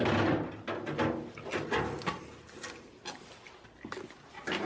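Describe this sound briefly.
Goats knocking and bumping against the wooden boards of their pen: irregular thuds and knocks, a dozen or so, some sharp and loud.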